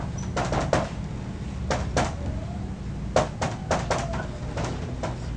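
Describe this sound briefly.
Dry-erase marker writing on a whiteboard: faint scratchy strokes in several short clusters, with a few brief squeaks of the marker tip.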